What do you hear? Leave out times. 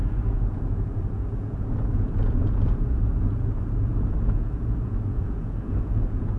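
Steady low road rumble from inside a 2015 Hyundai i20 on the move: engine and tyre noise heard in the cabin, with a few brief knocks along the way.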